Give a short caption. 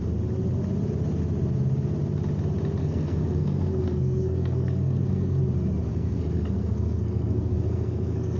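New Flyer XN40 natural-gas city bus running, its engine and drivetrain drone heard from inside the bus.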